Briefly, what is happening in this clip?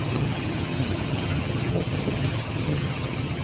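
Small boat's engine running with a steady low drone under the rush of water and wind along the hull.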